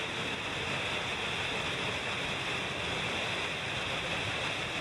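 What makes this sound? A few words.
cave stream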